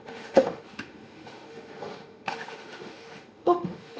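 Cardboard Big Mac clamshell boxes being handled and opened: a sharp tap about half a second in, a stretch of papery rustling and scraping about two and a half seconds in, and a few more taps near the end, over a faint steady hum.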